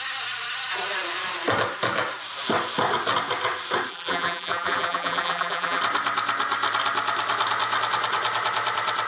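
Two DeWalt cordless impact drivers, a DCF850 Atomic and a DCF887, in speed one driving 3-inch wood screws into lumber. The motors spin the screws in at first, then from about two seconds in the impact mechanisms begin hammering in spurts, settling into a fast, even rattle as the screws bite deeper.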